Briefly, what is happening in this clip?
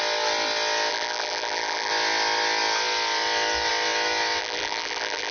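Electric dog grooming clippers running with a steady, unbroken buzz while shaving matted coat off a Yorkshire Terrier puppy.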